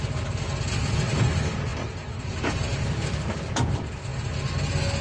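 Idling Ford F-150 engine with about four sharp clunks from the rear driveshaft U-joint as the transmission is shifted back and forth. The clunks are the sign of a worn, failing universal joint.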